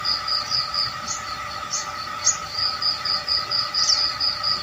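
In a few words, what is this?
insect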